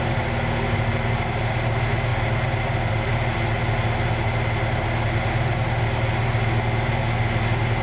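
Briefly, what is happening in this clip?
Cessna 172's piston engine and propeller running steadily in cruise flight. The note holds constant, with rushing airflow over the camera, which is mounted outside the cabin.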